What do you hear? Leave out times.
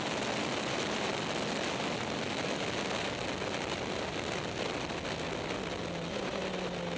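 Caterham SP/300.R race car at speed, heard from its open cockpit: a dense rush of wind and road noise with the engine note running underneath.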